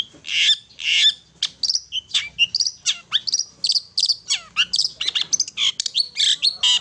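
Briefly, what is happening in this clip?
Long-tailed shrike (cendet) singing in the rapid 'ngetet' style.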